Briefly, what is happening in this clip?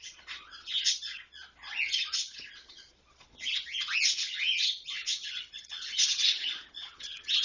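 Several newly hatched cockatiel chicks cheeping in a busy, overlapping chorus of high-pitched peeps.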